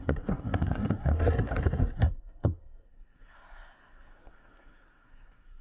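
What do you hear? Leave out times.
Underwater water noise around a submerged camera: sloshing and gurgling with many sharp clicks and knocks, and a few louder splash-like bursts.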